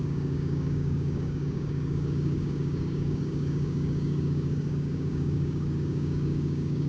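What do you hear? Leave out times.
Cummins ISX inline-six diesel in a loaded International ProStar dump truck, heard from inside the cab while pulling on the road.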